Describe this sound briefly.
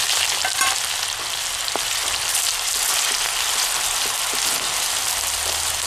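Chopped shallots dropped into hot oil in a steel kadai.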